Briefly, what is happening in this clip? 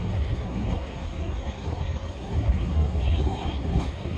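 Indian Railways express passenger coach rolling along a station platform, heard from aboard the train: a steady low rumble of wheels on rails.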